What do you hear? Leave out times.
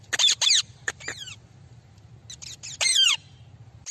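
Rose-ringed parakeets calling: runs of short, high, shrill squawks with gaps between them, and now and then a clear whistle that drops in pitch.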